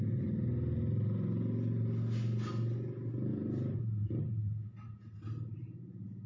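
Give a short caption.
An engine running steadily.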